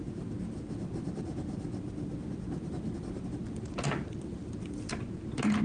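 Pencil with hard 4H lead shading on drawing paper: faint, fine scratching strokes. Light clicks follow about four and five seconds in, and a louder knock comes near the end.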